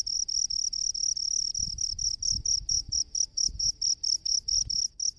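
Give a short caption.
Male field cricket singing at the mouth of its burrow in dry rice-field soil.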